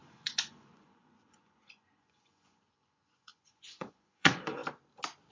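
Sharp clicks and knocks of small hard objects being handled: two just under half a second in, then a quiet stretch, then a cluster of several from about four seconds on, the loudest about two-thirds of the way through.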